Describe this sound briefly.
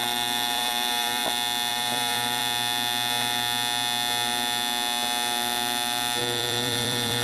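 AC TIG welding arc on aluminum from an AHP AlphaTIG 200X set at 75 amps with a 120 Hz AC frequency: a steady, even buzz.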